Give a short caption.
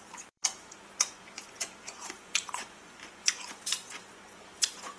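A person chewing and biting food close to the microphone, with irregular sharp crunches and clicks throughout.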